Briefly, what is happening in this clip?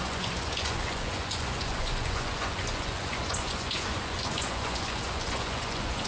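Steady rain falling, with many scattered sharp taps of individual drops striking close by.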